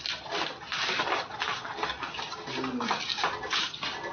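Pestle (ulekan) knocking and scraping in a cobek mortar, crushing green chillies and garlic for a spice paste: a string of irregular knocks and grinding scrapes.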